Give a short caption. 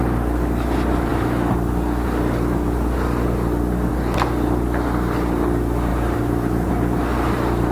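A small fishing boat's motor running at a steady speed, a low, even drone, with water rushing past the hull as the boat moves through choppy water.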